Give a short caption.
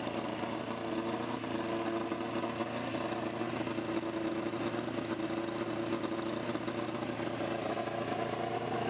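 Turbocharged Honda K-series four-cylinder engine in a Toyota MR2 idling steadily on its first start-up.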